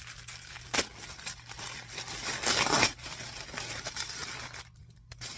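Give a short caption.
Thin plastic packaging bag crinkling and rustling as it is handled and opened.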